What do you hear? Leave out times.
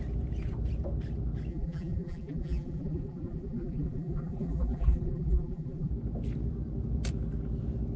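A fishing boat's engine idling with a steady low hum.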